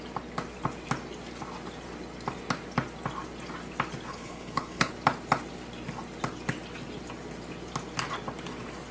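A fork stirring brown gravy powder and pan juices in a small glass bowl: irregular light clicks of the fork against the glass, a few each second, with wet stirring sounds of the thick mix.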